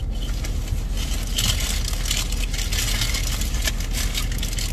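Paper burger wrappers crinkling in patches, most in the middle stretch, over a steady low hum inside the parked car.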